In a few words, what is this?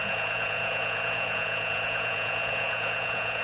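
suction pump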